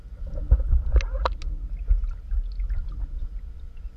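Muffled underwater rumble of water moving around a submerged handheld camera as a snorkeler swims, with a few sharp clicks about a second in.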